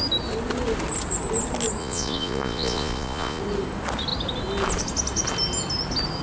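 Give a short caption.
Pigeons cooing and small birds chirping over a busy background, with a few sharp clicks.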